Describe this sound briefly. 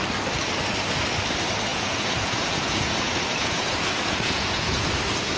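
Steady rain falling on trees, grass and paving: a continuous, even hiss.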